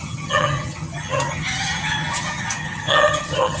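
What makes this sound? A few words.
animal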